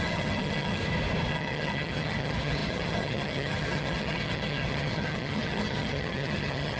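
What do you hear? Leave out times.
Empty coal hopper cars of a CSX freight train rolling past steadily, their wheels rumbling and clacking on the rails.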